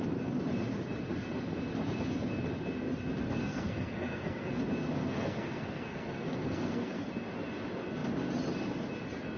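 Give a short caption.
Double-stack intermodal freight train of container-laden well cars rolling past at speed: a steady rumble of steel wheels on rail with irregular clickety-clack from wheels over rail joints, and a faint steady high whine running under it.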